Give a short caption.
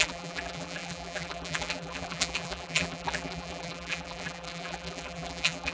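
Vintage stationary engine with twin flywheels running: a steady mechanical clatter.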